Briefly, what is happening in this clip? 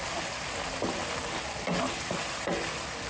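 Alamang (tiny shrimp) sizzling in oil and syrup in a nonstick frying pan while a plastic spatula stirs and scrapes through them, with a few sharp knocks of the spatula against the pan.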